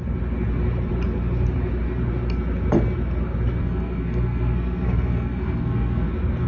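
A metal spoon scooping food from a ceramic bowl onto a plate, with one sharp clink about three seconds in, over a steady low background hum.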